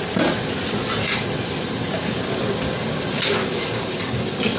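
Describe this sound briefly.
Kitchen faucet running steadily into a stainless steel sink over a rack of raw pork spare ribs being handled and trimmed.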